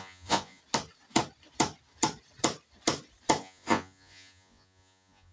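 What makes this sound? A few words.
blows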